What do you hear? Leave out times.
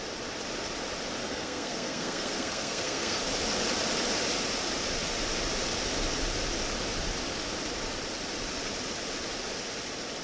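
Recorded wind.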